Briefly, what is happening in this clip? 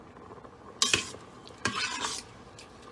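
Metal spoon stirring rice and vegetables in coconut milk in a stainless steel Instant Pot inner pot, scraping against the pot's side and bottom in about five short strokes.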